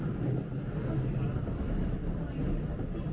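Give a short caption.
Seoul Subway Line 1 electric commuter train running steadily on the track, heard from inside the passenger car as a continuous low rumble with faint scattered clicks.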